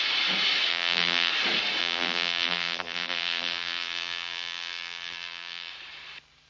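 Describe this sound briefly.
Great Western Railway steam locomotive hissing loudly with escaping steam.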